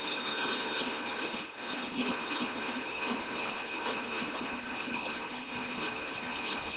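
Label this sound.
tile saw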